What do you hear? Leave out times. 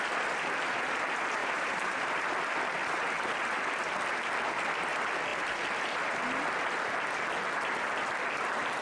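Audience applauding loudly and steadily, a dense clapping that swells up just as the prize winner's name is called.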